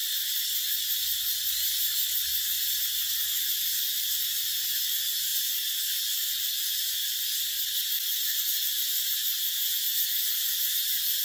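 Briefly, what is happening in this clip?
Steady high-pitched chorus of insects, an unbroken hiss-like drone that does not change in level.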